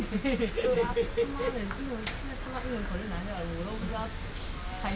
At the station platform, Train arrived
Yangmei District, Taoyuan City, Taiwan, 18 January, 13:40